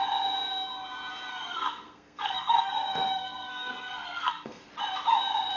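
Toy rooster playing a recorded cock-a-doodle-doo crow three times in a row, each crow about two seconds long and sounding the same.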